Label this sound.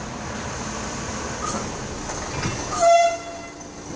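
train horn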